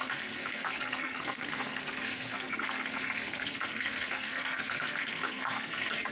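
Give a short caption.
Batter-coated porgy deep-frying in a pan of hot oil: a steady sizzle full of small crackles, with a few louder pops.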